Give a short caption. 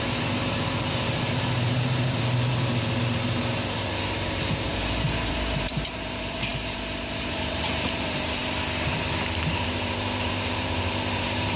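A machine motor runs with a steady hum.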